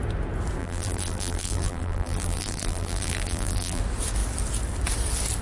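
Footsteps crunching and rustling through dry fallen leaves, a busy, irregular crackle over a steady low rumble.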